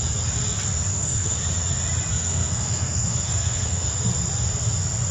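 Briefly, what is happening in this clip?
Steady, high-pitched drone of insects calling without a break, over a low rumble.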